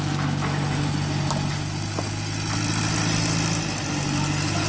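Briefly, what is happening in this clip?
Stone-masonry site sound.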